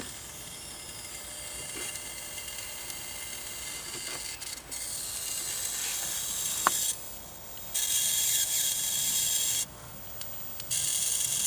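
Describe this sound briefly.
High-voltage hissing and arcing from the high-voltage section of a 1974 Wards Airline portable color tube television that has just been powered up.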